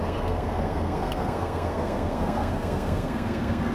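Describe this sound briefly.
Steady engine and road rumble heard from inside a moving coach bus.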